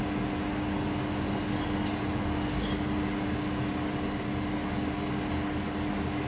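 A steady low hum with one strong constant tone, from a running appliance or motor in the room. A few faint, short rustles come through about one and a half, two and a half and four and a half seconds in, as a tail comb parts hair.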